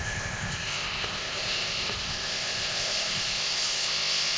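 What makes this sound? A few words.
steam locomotive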